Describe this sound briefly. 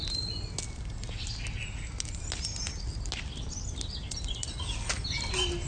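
Birds chirping in the background now and then, with about eight sharp, scattered clicks and small taps of miniature cookware over a low steady rumble.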